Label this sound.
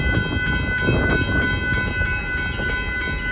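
crossing bell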